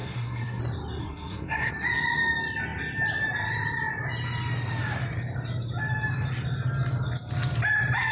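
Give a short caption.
Roosters crowing in repeated long calls.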